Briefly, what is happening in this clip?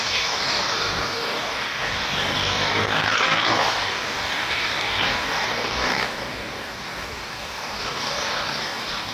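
Street traffic noise heard from a motorcycle waiting in traffic.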